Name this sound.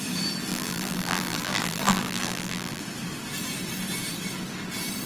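freight train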